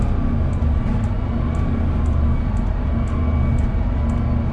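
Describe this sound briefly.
New Flyer C40LF bus engine heard from inside the cabin, idling low and steady with a few sharp clicks.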